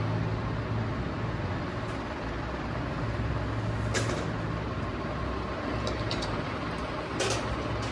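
Makeup items being handled at a salon station: two sharp clicks, one about four seconds in and one near the end, and a few light ticks between them, over a steady low room hum.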